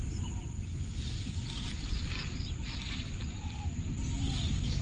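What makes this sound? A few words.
outdoor ambience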